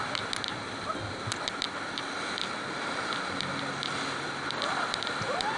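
Whitewater rushing around an inflatable raft in a river rapid, with many short sharp splash and spray knocks. Shouting voices come in near the end.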